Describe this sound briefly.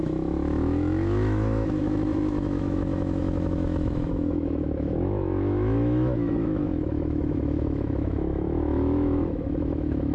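Suzuki DR 125's single-cylinder four-stroke engine running under way off-road, its revs rising and falling several times as the throttle is worked.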